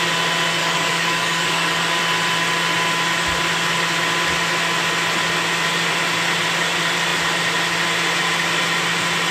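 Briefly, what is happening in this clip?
Countertop blender with an inverted single-serve cup running at a steady speed, liquefying corn masa with milk.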